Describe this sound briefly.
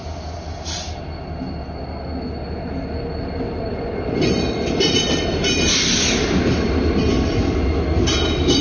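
Diesel freight locomotive approaching and passing close, its engine drone growing steadily louder.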